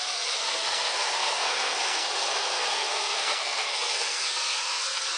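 Electric angle grinder fitted with a chainsaw adapter, its motor running steadily while the chain cuts through a log.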